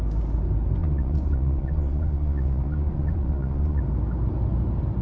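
Steady low engine and road rumble inside the cabin of a 2016 Kia Optima. The pedal is floored but the car only creeps up in speed, held back by limp mode after running low on oil. From about a second in, the turn signal ticks and tocks in a steady rhythm for a few seconds, then stops.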